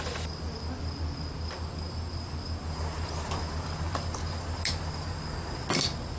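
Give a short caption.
Crickets chirring steadily, a constant high trill.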